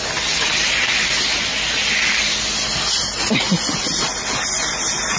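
Garden hose spray nozzle hissing steadily as it sprays water over horses, with a brief squeak about three seconds in.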